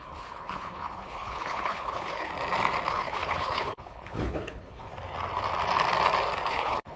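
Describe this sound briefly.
Toy remote-control car's small electric motor and plastic gearbox whirring as it drives over concrete.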